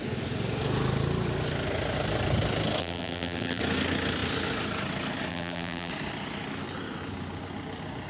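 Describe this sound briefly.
A motor scooter passes on a wet road.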